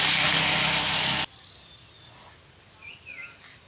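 Steady hiss of outdoor background noise that cuts off abruptly about one and a half seconds in. Near silence follows, with a few faint bird chirps.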